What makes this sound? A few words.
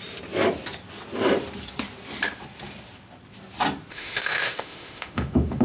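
scraping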